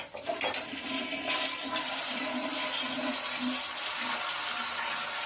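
A toilet flushing, set off by a dog nosing the flush on the tank. It starts suddenly with a few clicks, then water rushes steadily through the bowl.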